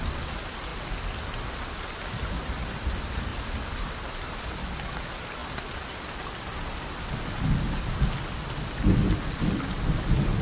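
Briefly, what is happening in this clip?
Soft, steady rainfall hissing, with several low rolls of thunder rumbling up and fading away.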